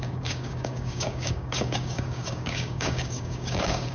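A tarot deck being shuffled by hand: a run of soft, irregular card clicks and flicks, busiest near the end.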